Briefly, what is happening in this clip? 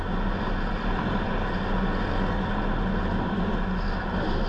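Honda 125 dirt bike engine running steadily while the bike is ridden.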